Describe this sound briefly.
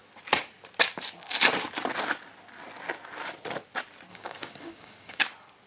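Irregular crackling and rustling with scattered sharp clicks, from bedding and clothing moving close to the microphone.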